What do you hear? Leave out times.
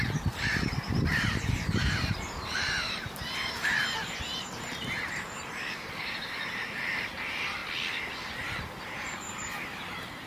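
Birds calling: many short, repeated calls all through.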